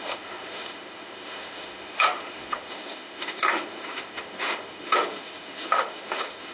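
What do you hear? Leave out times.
Steel washers and metal parts clinking and tapping as washers are set under a small engine's mounting pegs on a steel go-kart frame. Irregular light metallic clicks and knocks.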